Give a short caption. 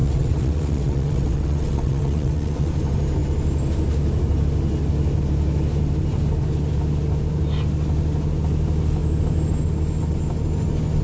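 Truck engine running steadily, heard from inside the cab while driving, with rain and road noise over it.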